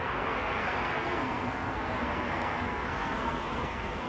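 Steady street traffic noise: a continuous rumble with passing vehicles, swelling slightly about halfway through.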